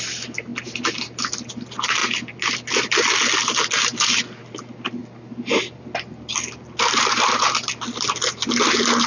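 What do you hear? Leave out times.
Paper fry bag crinkling and rustling in several bursts as a hand rummages in it for fries.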